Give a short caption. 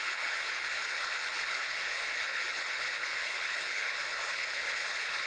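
Steady, even hissing noise with no breaks.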